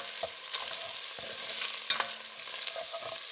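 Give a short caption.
Chopped red capsicum and onion frying in oil in an enamelled cast-iron pot, sizzling steadily while a wooden spatula stirs and scrapes them around.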